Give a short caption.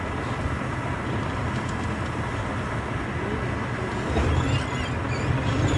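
Tracked armoured vehicle's engine running steadily.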